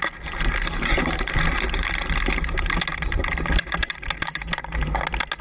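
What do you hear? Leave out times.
Rushing wind on the microphone and the rumble and rattle of a dog-pulled dryland rig rolling over a dirt trail.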